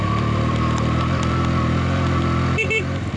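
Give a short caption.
Benelli TNT 300's parallel-twin engine running at steady revs while riding a dirt road.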